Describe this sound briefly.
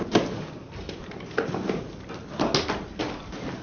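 Knocks and thuds of a scuffle, about a dozen sharp hits at uneven intervals, with short grunts and breaths between them.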